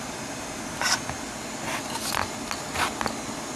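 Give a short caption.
A few sharp clicks and short scrapes as a small clock circuit board on its clear acrylic stand is handled and turned over on a table.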